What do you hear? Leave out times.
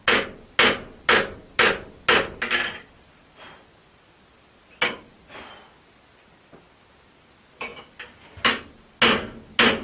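Blacksmith's hand hammer striking a red-hot axe head on an anvil, forging the blade to shape. It starts with a few light blows.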